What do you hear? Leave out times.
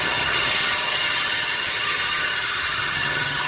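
Cordless drill running steadily under load, its hole-cutting bit grinding into the glass wall of an aquarium.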